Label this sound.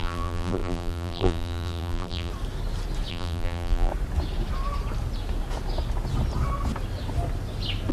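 birds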